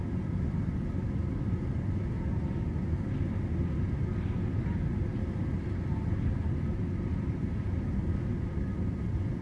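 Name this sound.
rumble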